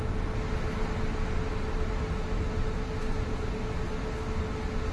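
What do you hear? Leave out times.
Ride noise inside a moving train: a steady low rumble with a constant hum held at one pitch.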